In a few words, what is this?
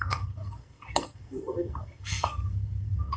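handling noise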